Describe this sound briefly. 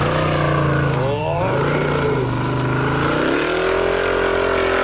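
Formula Offroad buggy's engine revving hard under load on a steep hill climb.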